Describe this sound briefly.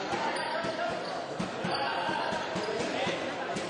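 Ball play on a hard court: a ball bouncing and being struck on the floor amid players' running, with voices calling out through most of it.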